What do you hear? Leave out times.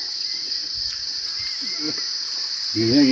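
Steady, high-pitched chorus of insects.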